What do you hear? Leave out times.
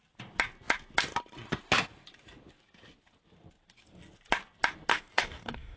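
Hatchet splitting a piece of birch into kindling.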